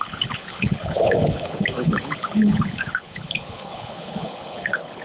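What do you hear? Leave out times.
Kayak paddle strokes.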